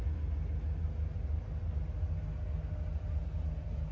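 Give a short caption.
1964 Pontiac GTO's 389 V8 running at idle, heard from inside the car.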